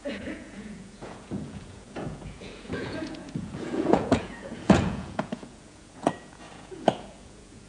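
Scattered knocks and thuds of people moving about a theatre stage, with faint low voices underneath. The sharpest knocks come about four and a half, six and six and a half seconds in.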